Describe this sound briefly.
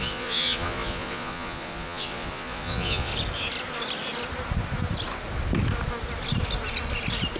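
Border collie puppies not quite four weeks old giving small high squeaks and thin whines as they play, with irregular low bumps.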